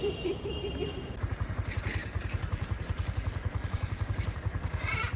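Street traffic, with a motor vehicle's engine setting up an even, low throb from about one and a half seconds in.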